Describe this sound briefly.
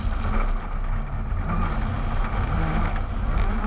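Ford Fiesta R5 rally car's turbocharged 1.6-litre four-cylinder engine driven hard, its pitch repeatedly rising as it accelerates through the gears and dropping back for corners, heard from outside the car.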